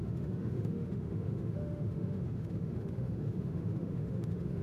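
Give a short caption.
Steady low rumble of a jet airliner's engines and airflow heard inside the passenger cabin during the descent on final approach.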